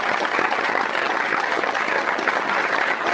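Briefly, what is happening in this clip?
An audience applauding, steady and sustained.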